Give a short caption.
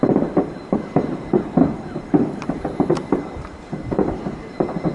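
Fireworks set off by a fireworks factory explosion, going off in a near-continuous run of sharp bangs and crackles that come in irregular clusters.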